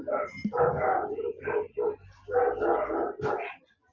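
A dog barking repeatedly in short bursts, picked up through a video-call microphone.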